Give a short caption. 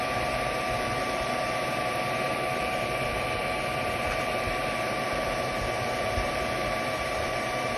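Filament 3D printer running a print: its fans whir steadily with a constant whine, over an even hiss.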